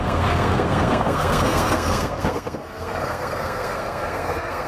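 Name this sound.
truck engine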